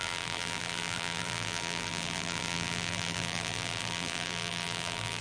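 A low engine rumble that builds about a second in and fades near the end, over a steady hiss.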